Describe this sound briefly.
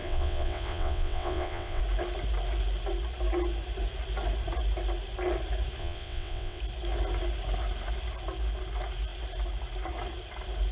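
Hull of a Hurricane 5.9 Sport catamaran rushing through choppy water at speed, with spray hissing and splashing off the bow and wind rumbling on the microphone.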